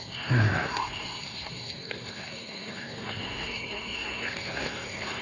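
Steady high-pitched drone of insects in the undergrowth, with a few faint short chirps and scattered light clicks and rustles of fern fronds being handled.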